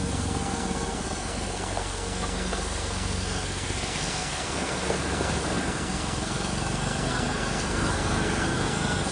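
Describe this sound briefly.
Royal Enfield Classic 350's 349 cc single-cylinder engine running steadily as the motorcycle rides along, over a constant hiss.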